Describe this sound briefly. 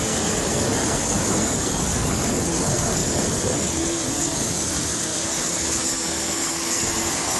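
Spring water pouring off a rock ledge in a small cascade into a concrete basin, splashing loudly and steadily.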